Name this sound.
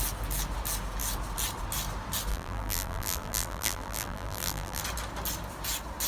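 scrubbing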